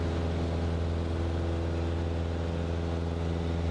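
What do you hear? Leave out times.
Single-engine light aircraft's piston engine and propeller at takeoff power, heard inside the cockpit: a loud, steady drone.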